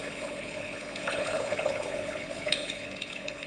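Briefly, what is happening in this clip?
Scuba divers breathing through regulators, heard underwater.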